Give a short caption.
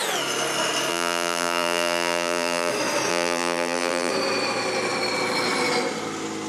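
Pedestal bench grinder running as a steel rocker-arm workpiece is held against its wheel.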